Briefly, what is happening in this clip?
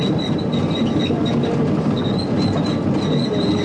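Excavator travelling on its steel tracks, heard from inside the cab, packing down a rocky road: a steady engine and track rumble with clanking track links and a high squeal that comes and goes.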